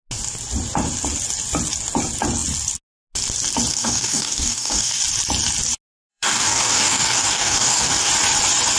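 Onions frying in hot oil in a nonstick wok, sizzling steadily while a wooden spatula stirs with scraping ticks. The sound comes in three short cuts with brief dropouts between them. In the last cut the sizzle is at its loudest and most even, with fish pieces in sauce cooking among the onions.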